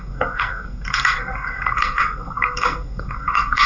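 Keys being pressed one at a time on a Rexus Legionare MX3.2 mechanical keyboard: about a dozen faint, irregular clicks.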